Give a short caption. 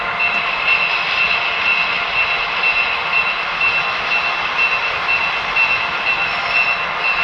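HO scale model diesel locomotive's sound decoder playing a running diesel engine, with a high ringing tone repeating at an even rhythm, while the locomotive slowly backs its train.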